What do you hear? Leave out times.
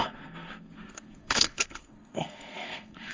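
Oyster shells crunching and clacking as a clump of wild oysters is worked loose from a rock by hand in shallow water, over dripping and lapping water.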